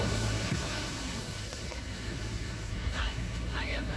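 Steady low rumble of a vehicle's engine and road noise, with a single sharp knock about a second in and a couple of light clicks after it. A voice is heard briefly near the end.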